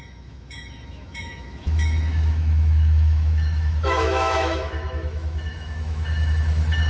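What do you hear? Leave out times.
Train air horn sounding a series of blasts.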